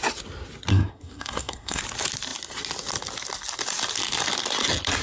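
A sealed trading-card pack's plastic wrapper crinkling and tearing as it is pulled open by hand, with sharp crackles loudest about four and a half seconds in. A single thump about half a second in.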